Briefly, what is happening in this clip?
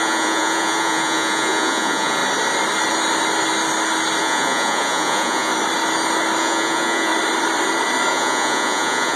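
Rotovac 360i rotary carpet-cleaning wand at work on carpet: the steady rushing roar of extraction suction through the head and hose, with a faint steady hum underneath.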